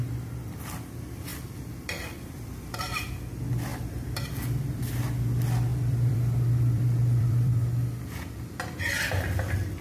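Slotted steel spatula scraping and tapping against a flat pan as an oiled aloo paratha is pressed and turned, in short, irregular strokes over a steady low hum.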